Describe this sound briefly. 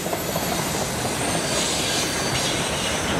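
A long freight train of railway tank cars rolling past close by: a steady rumble and clatter of steel wheels on the rails.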